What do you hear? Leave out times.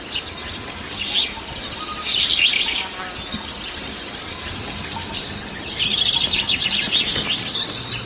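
Birds chirping in short repeated bursts of high calls over faint outdoor background noise.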